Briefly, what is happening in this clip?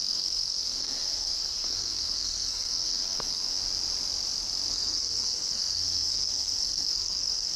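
Insect chorus.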